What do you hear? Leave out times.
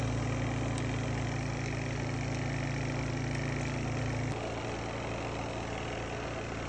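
Spin dryer of a Kuppet 26 lb portable washing machine spinning a load of towels.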